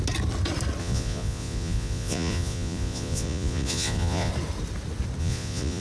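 Chicken pieces and onions in oil and masala being stirred and turned with a metal slotted spatula in a large metal pan. The spatula scrapes and clinks against the pan now and then over a light sizzle.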